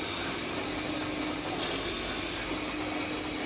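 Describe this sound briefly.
Wood lathe running with a steady hum while a chisel cuts the spinning handle of a cricket bat, a continuous scraping hiss of wood being shaved.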